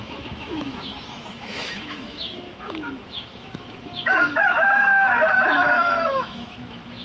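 A rooster crowing once, a single call about two seconds long beginning about halfway through.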